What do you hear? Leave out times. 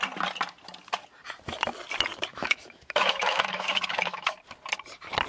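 Cooked snail shells clattering and rattling against each other as they are tipped out of a clay pot onto a banana leaf.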